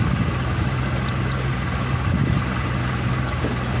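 Boat motor running steadily at low speed, a constant low hum.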